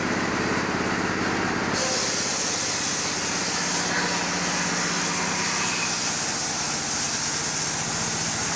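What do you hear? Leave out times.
Engine-driven sawmill machinery running steadily at a woodworking shed, with two long stretches of a louder, higher hiss as a timber beam is pushed through and cut.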